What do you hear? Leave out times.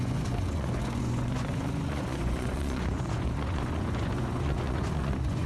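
Harley-Davidson Sportster's air-cooled V-twin engine running under way.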